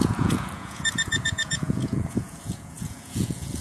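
A hand digging tool scraping and stirring dry soil, roots and grass in uneven strokes. About a second in, a short run of about six rapid high beeps sounds.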